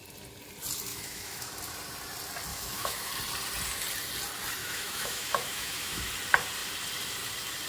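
Raw chicken pieces hitting a hot oiled cast-iron skillet, which starts sizzling about a second in and keeps up a steady frying hiss as the pieces are spread with a wooden spatula. A few sharp clicks cut through the sizzle.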